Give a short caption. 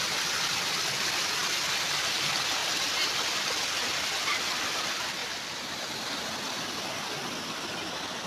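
Steady rush of river water pouring over rock ledges in a waterfall cascade.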